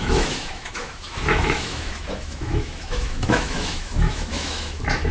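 A sow and her piglets grunting and squealing in a string of short calls, several to the second at times, as the sow lies down among her piglets.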